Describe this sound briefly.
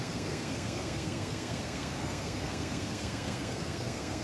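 Steady roar of the Orange River in flood pouring over Augrabies Falls, a dense rushing noise of falling water and spray.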